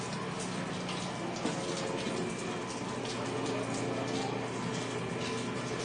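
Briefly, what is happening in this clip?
Steady rush of water running in a concrete tank and its pipework, with a steady low hum underneath.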